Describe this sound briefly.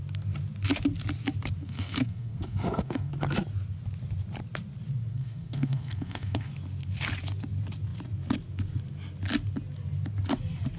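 Fingers squeezing and kneading butter slime.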